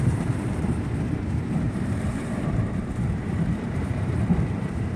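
Steady rumble and hiss inside a moving car driving on a wet road in heavy rain, with tyre and road noise low down and rain and spray hissing above it.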